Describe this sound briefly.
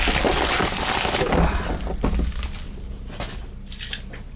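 Plastic mailer bag crinkling and tearing as it is pulled open and off a tin.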